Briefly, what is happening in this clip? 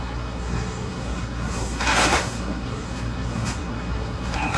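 BEC819 series battery-electric train heard from the cab, a steady low rumble.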